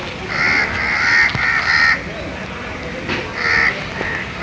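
Crows cawing faintly: three quick harsh caws about half a second in, then a few more after a short pause.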